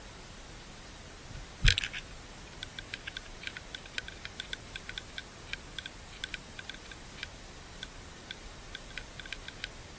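One sharp knock about one and a half seconds in, then irregular light clicking, several clicks a second, picked up underwater by the camera on the fishing rig.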